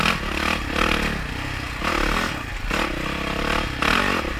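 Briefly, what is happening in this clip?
Yamaha dirt bike engine, heard on board, pulling away and running along a rough forest trail, its revs rising and falling. Clattering and knocks from the bike run through it, with a couple of sharp clicks late on.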